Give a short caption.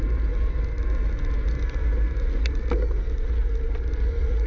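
Mountain bike rolling over a dirt trail, with heavy wind rumble on the on-bike camera's microphone and steady tyre noise, plus a few knocks from bumps.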